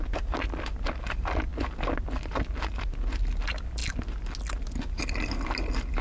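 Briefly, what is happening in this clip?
Close-miked chewing and crunching of sweet-spicy sauced boneless fried chicken, with mouthfuls of white rice, a dense run of irregular crunches and clicks.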